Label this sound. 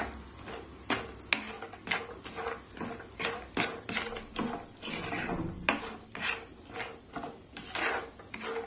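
spatula stirring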